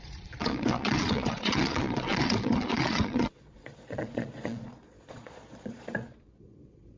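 Chopped romaine lettuce handled in a plastic salad spinner basket under running tap water: a loud, rapid run of rattling and splashing clatter for about three seconds that cuts off abruptly, followed by softer rustling and clatter as the leaves are tipped into a wooden bowl.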